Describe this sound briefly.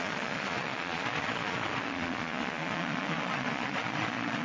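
Duramax 6.6 L V8 turbo-diesel running at a steady speed on a chassis dyno, a constant engine hum over a steady rushing noise.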